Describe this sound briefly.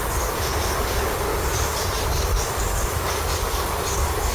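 Insects chirping in short, repeated high bursts, with a low rumble and two brief bumps on the microphone.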